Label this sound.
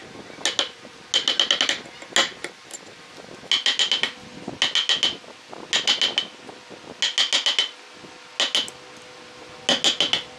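mallet and chisel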